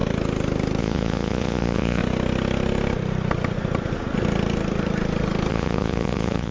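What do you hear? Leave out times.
Kart engine running steadily under throttle during a race lap.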